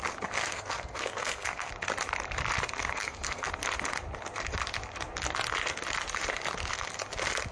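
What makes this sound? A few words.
plastic wrapper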